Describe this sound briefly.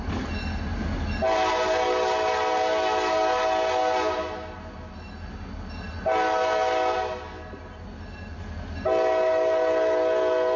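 Freight train led by a GP38-2 and GP40-2 pair, its diesel horn sounding several notes at once.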